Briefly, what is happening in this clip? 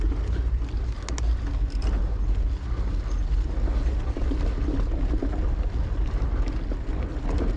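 Bicycle ride heard from the rider's camera: a steady low rumble of wind on the microphone and tyres on the path.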